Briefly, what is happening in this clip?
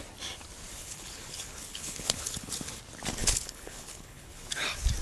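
Footsteps crunching and rustling through snow and dry grass, irregular.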